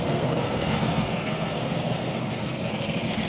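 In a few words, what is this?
diesel locomotive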